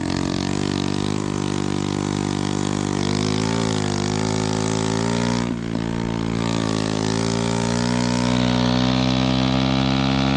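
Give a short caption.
Honda QA50 mini bike's small 49 cc four-stroke single-cylinder engine running under way, its pitch climbing as it accelerates.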